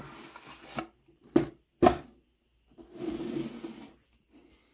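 A rigid paperboard box being handled and opened on a wooden table: its sides scrape and rub as the lid slides up, with two sharp knocks about half a second apart a little over a second in, then more rubbing as the lid comes free.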